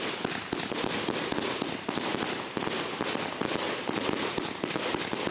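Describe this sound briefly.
Consumer multi-shot firework cake firing aerial shots in quick succession.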